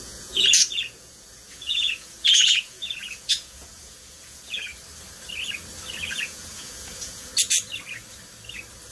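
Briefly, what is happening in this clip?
Budgerigars giving short, sharp chirps, some singly and some in quick clusters of two to four, over a steady hiss.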